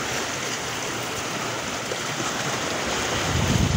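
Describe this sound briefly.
Small sea waves washing and splashing steadily over shoreline rocks.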